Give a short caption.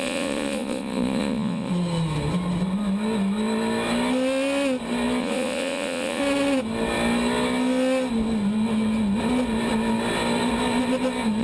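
Skoda Fabia S2000 rally car's 2.0-litre four-cylinder engine heard from inside the cabin at full stage pace. The revs climb, drop sharply at gear changes and dip under braking for bends, over and over.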